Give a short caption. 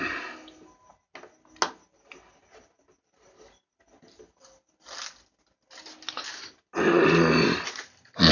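A man making short, wordless vocal sounds close to the microphone.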